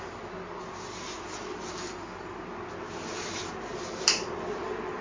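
Hands pressing and spreading pizza dough on a floured wooden board: soft rubbing, patting swishes every second or so, with one sharp click about four seconds in. A steady low hum runs underneath.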